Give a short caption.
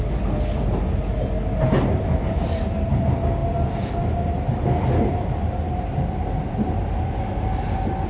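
C151A metro train accelerating, heard from inside the car.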